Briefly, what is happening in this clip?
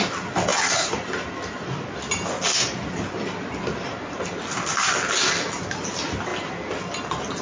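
Pani puri being dipped by hand into a steel bowl of spiced water and eaten fast: short splashes and clinks against the steel bowl, with mouthful eating noises, in about ten quick separate sounds.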